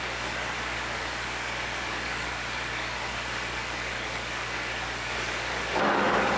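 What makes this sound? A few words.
background noise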